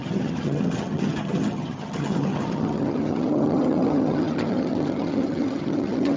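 Thunder rumbling over steady rain, the rumble swelling about three and a half seconds in.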